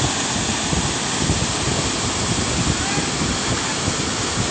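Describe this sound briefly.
Ngounié River rapids: white water rushing and churning over a rock ledge in a loud, steady roar.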